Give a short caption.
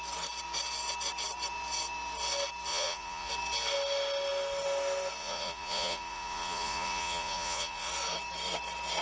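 JET variable-speed wood lathe running with a steady whine while hand turning tools cut a long, thin aromatic cedar spindle. The cutting noise comes and goes unevenly as the tool works along the piece.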